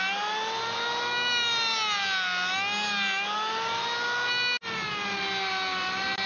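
Electric hand planer running as it is pushed across a wooden slab. Its high motor whine sinks and rises in pitch as the cutter bites into the wood and frees again. The sound breaks off for an instant about four and a half seconds in.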